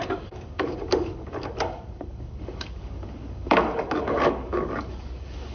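A new lap seat belt and its mounting hardware being worked into place by hand with a wrench: rubbing and scraping with scattered sharp clicks and knocks, and a louder stretch of scraping about four seconds in. A low steady hum runs underneath.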